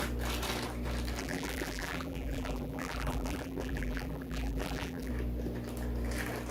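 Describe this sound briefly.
Thin clear plastic bag and the paper booklets inside it crinkling and rustling as they are handled and slid together, in many irregular crinkles. A low steady hum runs underneath.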